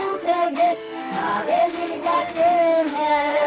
Оймяконский у., Респ. Саха (Якутия), Россия - Babushki v Oymyakone
Spring in Yakutiya. Just -15C/-20C. Some grandmoms travelling by UAZ-452 from Tomtor village to next village Oymyakon – one of the coldest villages in the world. On the way, they sang songs. When we arrived they met their friends – they still sang songs. It was spring holyday.
Sakha (Yakutiya) Republits, Russia, 10 April 2014